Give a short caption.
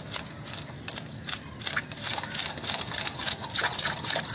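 Scales being scraped off a large carp in a steel bowl.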